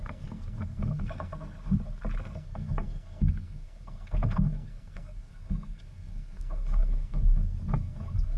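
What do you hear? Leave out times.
Small fishing boat on the water: irregular low thuds and knocks, like water slapping the hull, over an uneven low rumble.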